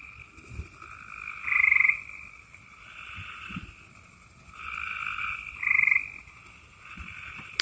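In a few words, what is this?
frog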